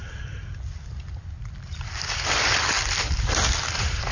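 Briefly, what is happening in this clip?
Footsteps crunching through dry fallen leaves in a series of steps.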